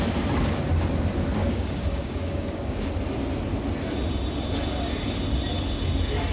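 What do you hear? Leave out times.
Tram running along its track, heard from inside the car: a steady low rumble of wheels and running gear, with scattered short clicks and rattles.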